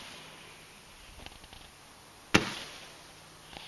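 Standard Fireworks 'Moon Fall' roman candle firing its shots, each a sharp crack whose tail dies away over about half a second: one right at the start and another about two and a half seconds in, with faint small pops between them.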